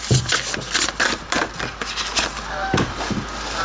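Tarot deck being shuffled by hand: a quick, irregular run of card slaps and clicks.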